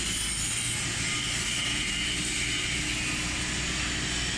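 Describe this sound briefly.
Steady machinery din in a steel fabrication shop: a low hum under a broad hiss.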